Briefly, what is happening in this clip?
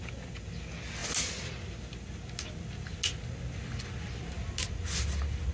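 Scattered small clicks and taps of a plastic grommet strip being worked with an awl and pressed into a tennis racket frame, over low rubbing and handling noise.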